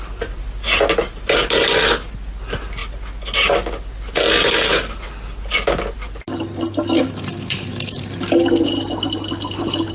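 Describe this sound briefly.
A stainless-steel food bowl clattering and scraping on a wooden floor again and again under a cat's paw.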